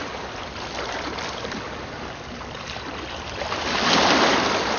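Rushing water, like a stream or waves, a steady wash of noise that swells louder about four seconds in.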